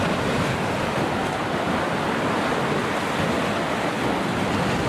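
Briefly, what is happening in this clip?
Small surf breaking and washing up a sandy beach.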